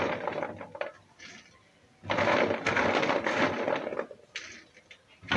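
Peeled peanuts rattling and clattering on a metal baking tray as hands scoop them up by the handful. The clatter comes in three bursts with short pauses between them.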